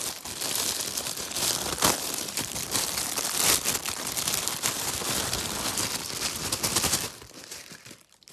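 Plastic packaging crinkling and rustling loudly as it is handled and unwrapped. It stops about seven seconds in, leaving only faint handling clicks.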